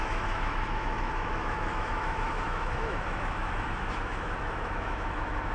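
Steady drone of running fire engines, with a constant whine over the low engine hum.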